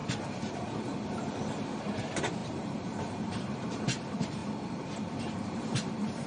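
Passenger train running at speed, heard from an open coach door: a steady rumble of wheels on the track with a faint low hum and occasional sharp clicks.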